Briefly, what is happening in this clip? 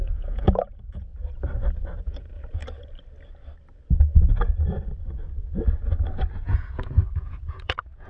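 Water splashing and sloshing around a swimmer, with a low rumbling handling noise on the microphone and scattered clicks and knocks.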